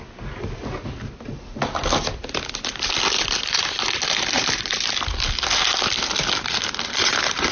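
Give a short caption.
Plastic wrapper of a trading-card cello pack being torn open and crinkled by hand.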